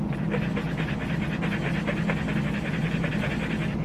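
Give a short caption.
A small plastic model-kit part rubbed quickly back and forth on a fingernail buffing block, scuffing its surface so primer will hold.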